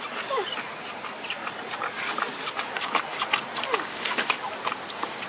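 Baby macaque sucking milk from a plastic bottle held to its mouth: many small wet clicks and smacks, irregular, throughout.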